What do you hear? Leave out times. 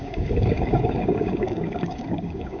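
A scuba diver breathing through a regulator, recorded underwater. Short hissing inhalations alternate with longer rumbling gushes of exhaled bubbles, about four breaths in all.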